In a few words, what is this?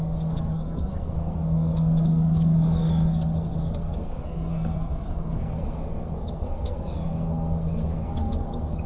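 bird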